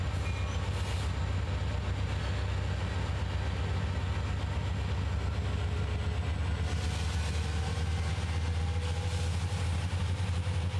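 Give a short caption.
EMD SD70MAC diesel locomotive hauling a loaded coal train at slow speed: a deep, steady engine drone, with two horn blasts.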